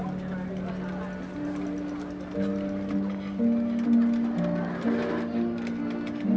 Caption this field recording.
During a day off, the main tourist avenue of Copenhagen called Nyhavn. Most people are discreet.